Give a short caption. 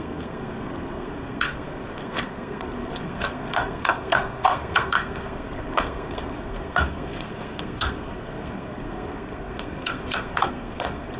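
Yellow fluffy slime being kneaded and pressed by hand in a glass dish, giving off many sharp, irregular clicks and pops, bunched in quick runs in places. The slime has just set to a fluffy, no longer sticky texture.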